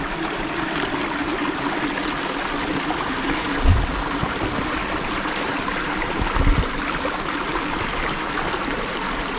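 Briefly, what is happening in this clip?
A small woodland stream running over rocks, giving a steady rushing, trickling sound.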